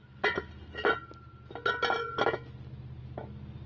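Hammer striking a punch against the stuck old key in the hub of a steel leaf-blower impeller, to drive the key out. About six sharp metallic strikes, each ringing briefly, the last four in quick succession.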